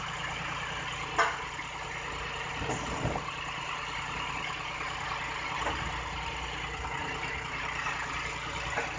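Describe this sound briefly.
Engine of a crash barrier installation machine running steadily, with a few short knocks.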